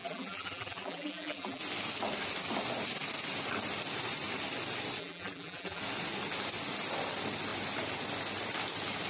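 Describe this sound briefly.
Pieces of boiled goat mutton frying in oil in a wok, a steady sizzle.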